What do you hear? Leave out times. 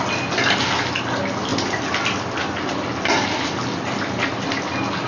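Prawn curry gravy bubbling in a pan on the stove, a steady simmer full of small pops and spluttering.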